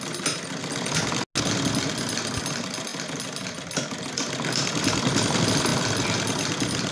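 Old domestic sewing machine running steadily, stitching through cotton fabric with a rapid run of needle strokes. The sound cuts out for an instant about a second in.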